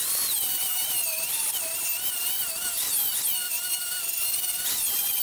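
Electric angle grinder with a flap disc grinding the corner of a steel angle iron, rounding its heel so it fits the inner corner radius of a steel channel. A steady hissing grind over a motor whine whose pitch wavers up and down as the disc is pressed in and eased off.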